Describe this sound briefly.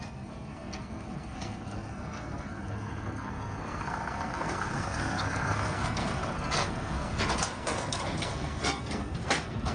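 Heavy diesel lorry carrying a borewell compressor driving slowly past on a dirt track, its engine growing louder as it comes closer.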